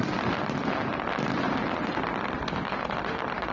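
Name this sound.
fireworks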